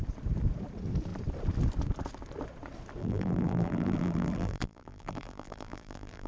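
Mountain bike rolling fast down a rocky gravel trail: tyres crunching over loose stones and the bike rattling, with wind buffeting the microphone. Just past halfway the noise swells for about a second and a half and is cut off by a sharp click.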